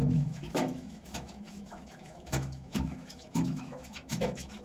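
Scattered knocks and water splashes echoing in a small, bare concrete tank as its floor is washed out by hand with a plastic bucket. The loudest splash comes right at the start, and several lighter knocks follow.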